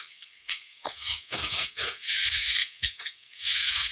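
A few light clicks, then short scraping rustles, as a small BGA chip is handled and slid against the pad of a reballing holder.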